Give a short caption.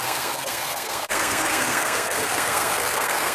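Prewar Lionel O gauge train, a 226E steam locomotive pulling tinplate Pullman cars, running fast on three-rail track: a steady rumble and clatter of metal wheels on the rails with the locomotive's motor, broken by short cuts a few times.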